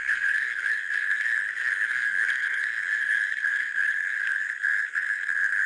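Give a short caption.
Male natterjack toads calling in chorus: a loud, continuous, rapidly pulsed churring held at one pitch, the breeding-season advertisement call made with the throat sac inflated.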